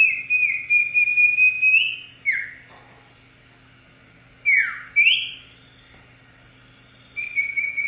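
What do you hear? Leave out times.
Common iora (cipoh) singing: phrases of rapid trilled whistles held on one pitch, most ending in a quick downward slide, with a few sharp rising and falling sweeps in between.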